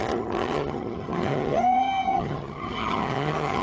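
Dodge Charger doing donuts: the engine revs up and down and the tyres squeal, with one long, steady squeal about one and a half seconds in.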